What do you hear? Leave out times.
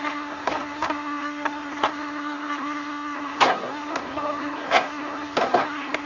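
Irregular sharp clicks and knocks of hands handling a black plastic case and its contents, over a steady low mechanical hum.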